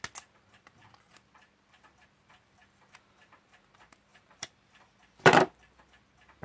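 Light metallic clicks and ticks from pliers working a small nut off the movement of an Emes wall clock, with one louder, brief clatter about five and a half seconds in.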